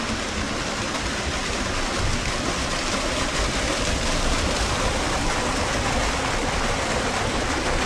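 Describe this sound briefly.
Steady rushing of a waterfall, a dense even hiss of falling water that grows gradually louder.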